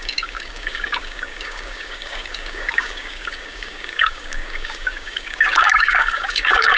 Hydrophone under the bridge on Sartai lake